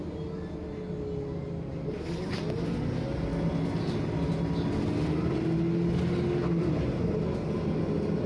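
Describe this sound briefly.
City bus engine and drivetrain running while the bus drives, heard from inside the passenger cabin.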